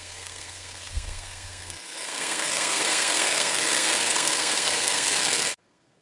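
Chicken strips sizzling on a Grill It stovetop grill plate, with a low hum under it for the first two seconds. The sizzle grows louder about two seconds in, then cuts off suddenly near the end.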